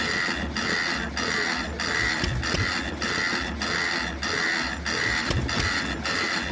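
Merit single-cylinder hot-tube-ignition engine running steadily, a regular mechanical beat a little under two times a second.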